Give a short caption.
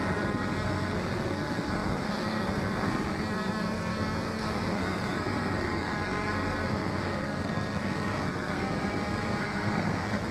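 Small electric drone's motors and propellers heard from its onboard camera.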